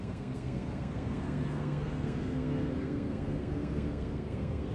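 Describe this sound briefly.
Steady low rumble of road traffic, with wind buffeting the microphone and scattered chatter of people.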